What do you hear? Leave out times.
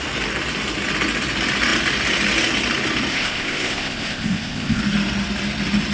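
Plarail TS-03 Henry toy train's small battery motor whirring as it runs, its wheels rattling over plastic track sections.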